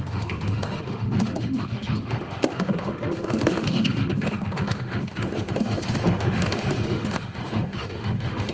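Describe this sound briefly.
Outboard motor running steadily at trolling speed on a small fishing boat, with a few light knocks from handling gear on board.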